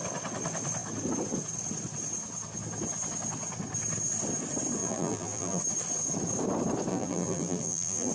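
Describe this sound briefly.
Two Bell 214B single-turboshaft helicopters running close by with rotors turning, one of them descending to land. A steady high turbine whine sinks slightly in pitch over the constant rotor noise.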